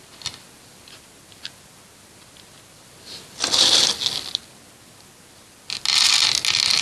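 A hand rummaging through loose plastic Hama beads, giving two rattling bursts of about a second each, around three and a half and six seconds in. A couple of faint light clicks come before them.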